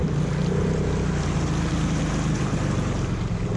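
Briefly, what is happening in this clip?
Polaris Sportsman Highlifter 850 ATV's twin-cylinder engine running at high revs with the tires spinning in deep mud and water, stuck and trying to dig out.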